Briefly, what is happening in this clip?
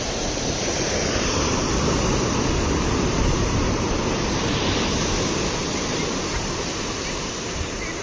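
Sea surf breaking and washing up the shore.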